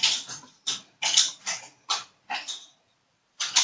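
A dog barking in a quick series of short barks, with a brief pause before the last bark near the end.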